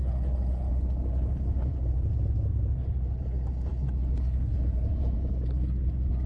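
Sportfishing boat's engine running with a steady low drone.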